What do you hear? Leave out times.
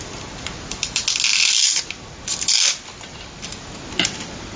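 Clicks, scrapes and rustles of hands handling an RC car's plastic chassis, wiring and battery pack as the battery is unplugged and lifted out.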